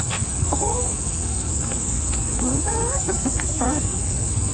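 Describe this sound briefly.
Hens clucking softly as they feed.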